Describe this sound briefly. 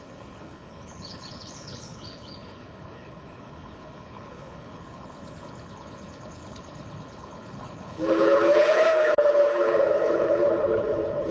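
Geared steam locomotive's whistle blowing several notes at once.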